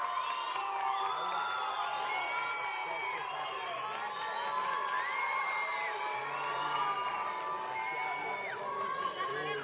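Audience cheering and shouting, with many high-pitched calls overlapping as a dance couple is introduced.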